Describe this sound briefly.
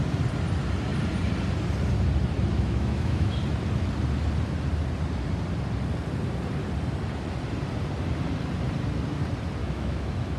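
Jet airliner passing overhead at altitude: a steady low rumble that eases slightly as it moves away, mixed with wind and traffic noise.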